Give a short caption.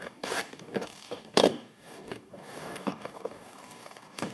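Cardboard trading-card box and its wrapping being torn open and handled: tearing, crinkling and rustling with scattered sharp clicks.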